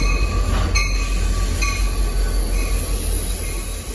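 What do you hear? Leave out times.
MBTA commuter rail train rolling past on steel rails: a heavy low rumble with repeated brief high-pitched wheel squeals. It fades steadily as the train moves away.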